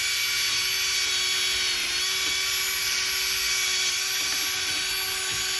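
Cordless drill spinning a wire brush against a rusty steel steering knuckle, scrubbing off rust and scale during a front brake job: a steady motor whine over a continuous hiss.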